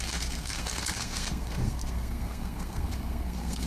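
Soft crinkling and rustling of a thin plastic card sleeve being handled as a trading card is slid into it, busiest in the first second and a half and again near the end.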